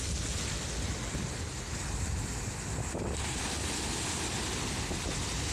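Ocean surf breaking on the beach, a wave crashing and washing up in foam, its hiss growing louder about three seconds in. Wind buffets the microphone underneath.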